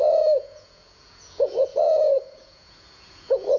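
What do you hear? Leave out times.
Spotted dove cooing over and over.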